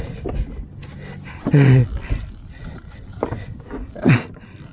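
Two short vocal sounds from a man, about one and a half seconds in and near the end, the second falling in pitch, among scattered light knocks and clicks.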